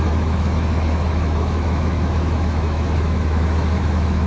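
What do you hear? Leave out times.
Titan Tornado light aircraft's engine and propeller running steadily on the ground, a loud, even drone.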